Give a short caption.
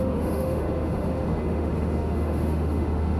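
Steady in-flight jet airliner cabin noise: a deep engine and airflow rumble with a faint steady hum.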